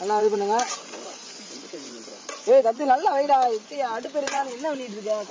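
A slotted metal ladle stirring chicken pieces in a metal pot of frying oil, onion and tomato, scraping around the pot over a steady sizzle. The scraping brings repeated wavering squeals, loudest about two and a half seconds in.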